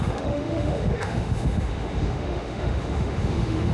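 Indistinct voices, too unclear for words, over low irregular rumbling and thuds.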